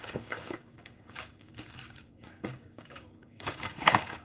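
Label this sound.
foil wrapper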